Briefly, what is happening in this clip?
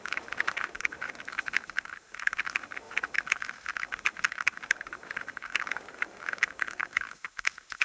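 Mountain bike riding fast down a dirt forest trail: continuous clattering and rattling of the bike and camera mount over bumps and roots, with the tyres rolling over dirt.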